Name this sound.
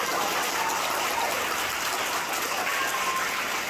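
applause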